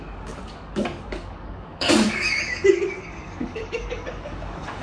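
A man's laughter, breaking out suddenly about two seconds in.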